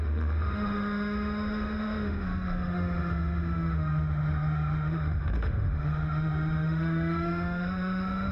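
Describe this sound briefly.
ROK 125cc single-cylinder two-stroke kart engine at racing speed, its note climbing steadily as the kart accelerates down each straight and falling away as it slows for each corner, several times over, with a rush of wind beneath it.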